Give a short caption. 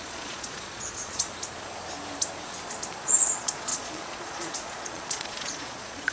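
Small songbirds chirping around a stone birdbath: repeated short, high chirps, with brief bursts of splashing as birds flutter and bathe in the water.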